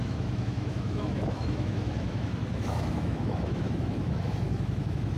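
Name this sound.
engine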